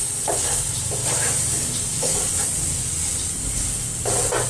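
Wooden spatula stirring and scraping boiled green peas and masala around a non-stick kadhai, over a steady soft sizzle of the frying. There are a few scraping strokes, the loudest near the end.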